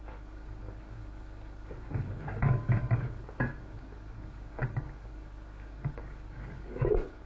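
Metal gelatin mold and cut-glass platter knocking and clattering as a fruit aspic is turned out. There are a few clunks about two to four seconds in, then a loud knock followed by a couple of short clicks near the end, over a steady hiss.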